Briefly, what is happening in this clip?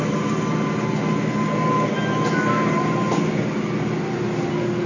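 Automatic car wash machinery running.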